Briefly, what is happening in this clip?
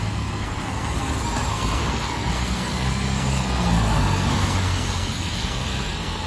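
Police vehicles, a police car and a police van, moving slowly past with engines running and tyre noise.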